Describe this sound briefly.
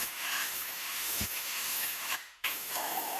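Compressed-air blow gun hissing as it blows sanding dust out of metal mini bike rims, in two blasts.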